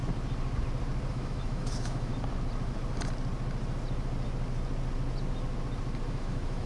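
Steady low background hum, with two short, sharp clicks a little over a second apart near the middle.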